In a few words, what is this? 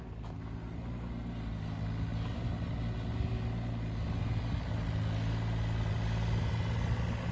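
mini excavator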